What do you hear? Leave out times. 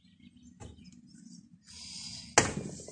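Hand tools and the plastic-and-metal housing of a Zomax chainsaw being handled on a metal workbench while its anti-vibration mounts are worked on.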